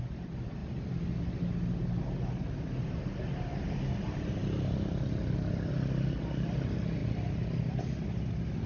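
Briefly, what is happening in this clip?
Vehicle and road noise from driving through city traffic: a steady low rumble.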